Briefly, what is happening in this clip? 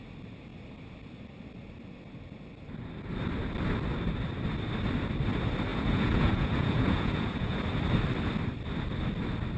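Ocean surf and shore wash heard from a GoPro set at the waterline, muffled by its waterproof housing.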